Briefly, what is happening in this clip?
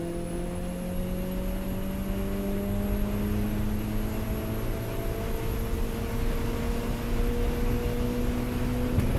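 Turbocharged Tofaş Doğan's four-cylinder engine pulling at motorway speed, its pitch rising slowly.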